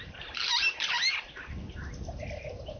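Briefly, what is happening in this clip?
African wild dogs twittering: scattered short, high bird-like chirps.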